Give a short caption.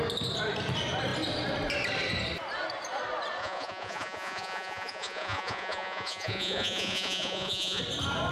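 Basketball being dribbled on a hardwood gym court, with indistinct voices in a large hall.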